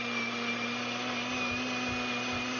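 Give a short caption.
Personal cup-style blender's motor running steadily with a high whine, blending milk, banana, strawberries and ice cubes into a milkshake.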